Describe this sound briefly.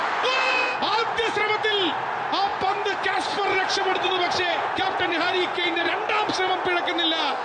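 Excited male football commentary in Malayalam, the voice rising and falling in long shouted calls.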